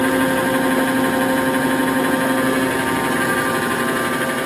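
1945 Blanchard 18-36 rotary surface grinder running, its 25 hp spindle motor turning the 18-inch segmented grinding wheel and drawing about 35 amps: a steady machine hum with several held tones.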